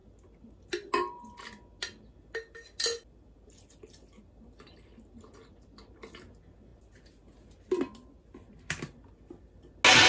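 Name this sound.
blender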